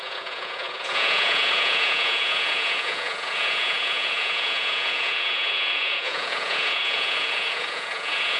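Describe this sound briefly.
Hydraulic system of a scale RC MAN 8x8 truck running: a steady mechanical drone.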